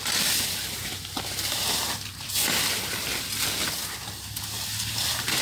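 Rustling and crackling of wet leaves and undergrowth being handled close by, with a few short, sharp rustles, the loudest nearly three seconds in.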